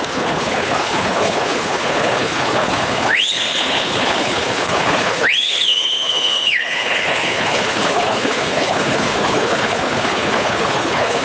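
Steady din of an indoor swimming pool hall, with two whistle blasts about 3.5 and 5.5 seconds in. Each rises sharply in pitch, and the second is held for over a second. They fit the referee's whistle calling swimmers to the blocks before a race.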